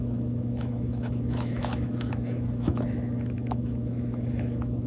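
Pen scratching on lined notebook paper in short, faint strokes while drawing, over a steady low hum.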